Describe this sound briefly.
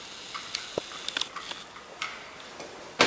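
Small metal clicks and ticks as the parts of a plunger-type fuel feed pump are handled and fitted together over a steel tray.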